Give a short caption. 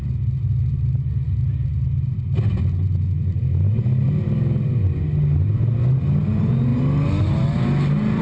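Nissan S13's 7.0-litre GM LS7 V8 rumbling at low revs.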